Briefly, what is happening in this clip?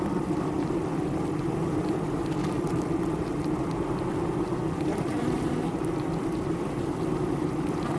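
Honey bees humming at a hive, a steady, even drone.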